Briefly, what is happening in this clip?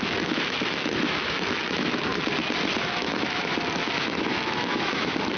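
Fireworks display: aerial shells bursting overhead in a dense, continuous crackling and banging that never lets up.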